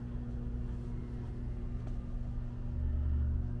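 A steady low electrical hum, with a brief swell of low rumble about three seconds in.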